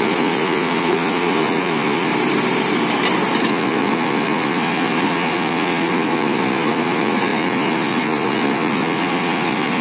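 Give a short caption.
JCB JS81 excavator's diesel engine running steadily at an even level.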